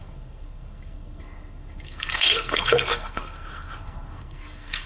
A series of lightly splashing water in my face. Starts with a small amount of water cupped in my hand and then applying it on my face over a sink. This was a single long clip with me refilling my hands but I chopped all that out leaving only the splashes for the most part